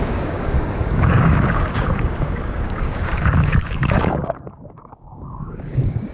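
Strong surf splashing and washing over a waterproof action camera held at the waterline. About four and a half seconds in, the camera goes under a wave and the sound turns muffled and much quieter for a second or so, then the splashing comes back.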